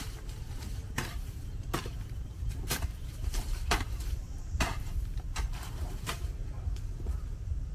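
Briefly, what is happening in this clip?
Chickens clucking.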